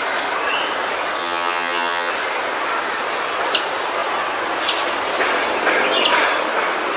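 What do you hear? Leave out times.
Steady high-pitched drone of insects, with scattered short bird chirps and a few faint clicks over it.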